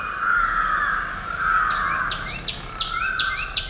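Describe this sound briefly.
Outdoor bird calls.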